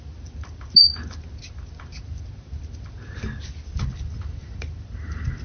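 A single brief high-pitched squeak about half a second in, over faint low room noise.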